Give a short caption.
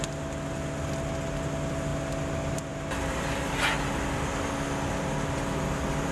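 Diesel engine of a Sumitomo asphalt paver running steadily with a constant hum, with a few sharp knocks from the hopper and conveyor as the hot mix is fed.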